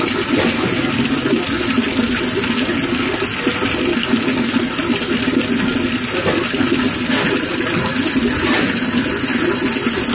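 Water splashing and churning steadily at the surface of a koi pond as a crowd of large, hungry koi jostle and gulp at it, with a few louder splashes.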